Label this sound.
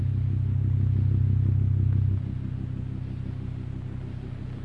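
drone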